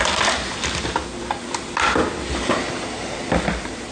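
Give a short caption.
Foil trading-card packs of 2020 Panini Chronicles Draft Picks football being torn open and crinkled by hand, in irregular bursts of rustling and tearing.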